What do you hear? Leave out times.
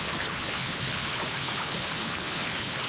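Steady rain falling, an even hiss.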